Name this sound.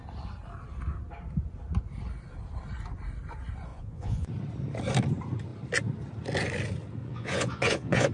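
scraping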